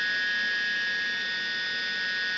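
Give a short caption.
High-speed spindle of an Anderson NC-1325IP 5-axis CNC router running with a steady high-pitched whine while it mills a polyurethane foam block.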